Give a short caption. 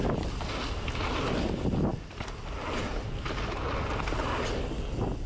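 Wind rushing and buffeting over an action camera's microphone on a mountain bike riding fast down a dirt trail, with tyres crunching over the dirt and frequent knocks and rattles as the bike hits bumps.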